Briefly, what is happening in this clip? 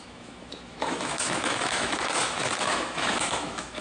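Close-up eating sounds of a crisp snack.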